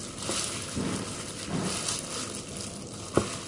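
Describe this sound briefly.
Thin plastic disposable gloves crinkling and rustling as hands knead and poke holes in a raw whole chicken.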